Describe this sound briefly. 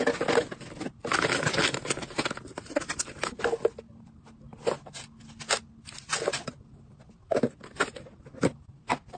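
Hands handling plastic storage containers, lids and packets: irregular clicks, taps and plastic rustling, with short pauses between.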